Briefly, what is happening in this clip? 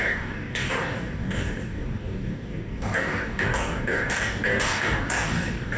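Table tennis ball clicking off paddles and table in a rally.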